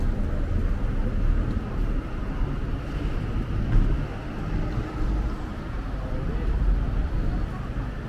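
Street traffic on a multi-lane city road, a steady low rumble of passing cars, with a brief thump about halfway through.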